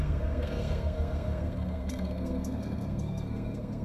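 A low steady drone and rumble, joined about halfway through by a rapid, even ratchet-like ticking of about seven clicks a second that stops near the end.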